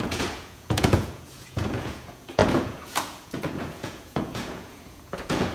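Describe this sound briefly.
Footsteps going up wooden stairs and along a hardwood floor.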